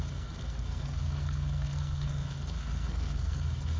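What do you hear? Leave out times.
A motor running with a steady low hum that wavers a little in level.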